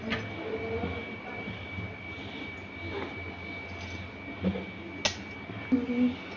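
Light clinks and taps of a plastic oil bottle and utensils handled around a metal kadai while cooking oil is poured into the pan, with one sharper click about five seconds in, over a faint steady hum.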